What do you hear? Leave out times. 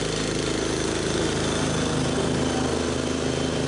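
Petrol walk-behind lawn mower engine running steadily.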